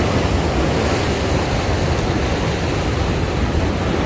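Steady wash of sea waves against a breakwater, mixed with wind buffeting the microphone as a low rumble.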